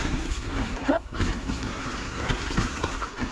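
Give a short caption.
Mountain bike riding fast down a rough dirt trail: a steady rumble of the tyres over dirt and rocks, with frequent knocks and rattles from the bike.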